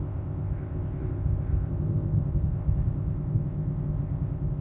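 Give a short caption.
Steady low rumbling outdoor noise with no distinct events.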